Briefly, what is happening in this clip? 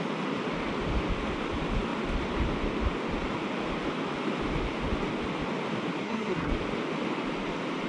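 Fast mountain river rushing steadily over rocks in a riffle.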